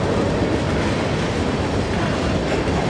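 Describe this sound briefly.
Freight train rolling past at close range, a continuous rumble of wheels on rail.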